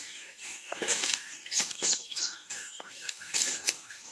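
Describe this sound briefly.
Irregular rustling and crackling of dry grass and weeds, with a few short bird chirps in the background.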